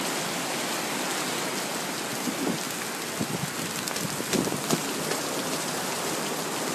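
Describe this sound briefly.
Heavy rain pouring down onto a wet street, a steady dense hiss.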